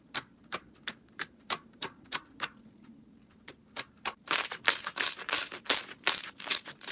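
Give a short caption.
Hands squishing and pressing slime, giving a rapid run of sharp pops and clicks, thickening in places into dense crackling where the slime is packed with foam beads.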